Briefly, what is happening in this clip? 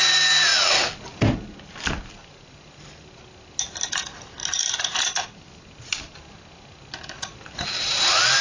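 Cordless drill driving the neck-plate screws into a bass guitar body, bolting the neck on.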